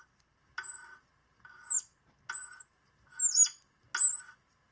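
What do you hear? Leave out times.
A thread-cutting tap in a bar tap wrench biting into soft brass held in a vise.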